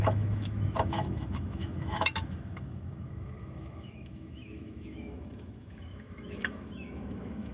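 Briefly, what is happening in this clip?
Scattered metallic clinks and knocks from the loosened engine torque-mount bracket being worked out of the engine bay, over a low steady rumble.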